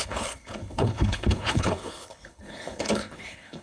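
A run of clicks and knocks from a front door's key lock and metal lever handle as the door is unlocked and opened, busiest about a second in, with one sharp click near three seconds.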